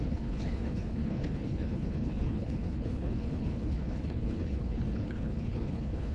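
Steady cabin roar of an airliner on its landing approach: turbofan engine and airflow noise heard from a window seat near the engine, heaviest in the low end, with a faint steady hum.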